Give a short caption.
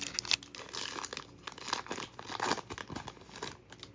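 A Topps Heritage baseball card pack wrapper being torn open and crinkled by hand.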